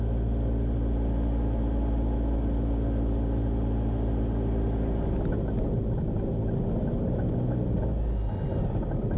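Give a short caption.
Cessna 172 amphibian's piston engine and propeller running steadily, heard from inside the cabin.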